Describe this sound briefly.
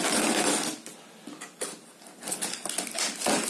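A cardboard shipping box is opened by hand: packing tape pulled off, flaps pushed back, and plastic bags and bubble wrap handled, rustling and crinkling.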